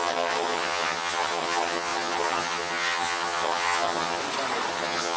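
Water running and splashing steadily into concrete trout ponds.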